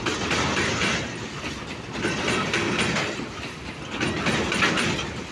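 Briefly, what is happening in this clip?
Heavily loaded coal hopper wagons rolling slowly past, their wheel sets clattering over the rail joints.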